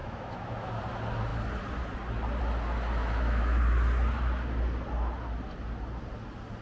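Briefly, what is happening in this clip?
City street traffic: road vehicles running and passing.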